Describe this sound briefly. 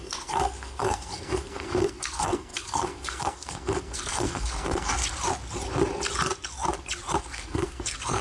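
Hard ice being bitten and chewed close to the microphone: dense, irregular crunching and cracking.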